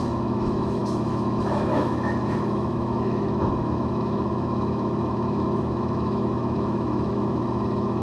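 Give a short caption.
A steady machine hum made of several steady tones, unchanging throughout.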